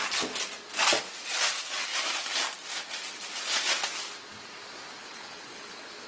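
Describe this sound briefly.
Irregular rustling and handling noises.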